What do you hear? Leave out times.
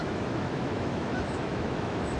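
Steady rush of river water pouring through a dam and its rapids.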